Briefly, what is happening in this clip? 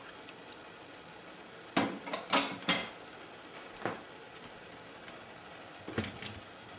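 Water boiling steadily in a steel saucepan as snow peas blanch in a wire-mesh strainer. Sharp metal clanks of the strainer against the pot.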